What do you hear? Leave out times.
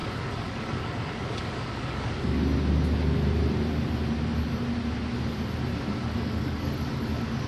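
Delivery truck engine running at idle, a steady drone with a faint high whine.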